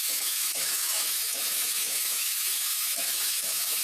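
Potato chunks frying in onion-spice masala in a metal kadai: a steady sizzle, with a metal spatula stirring and scraping them around the pan.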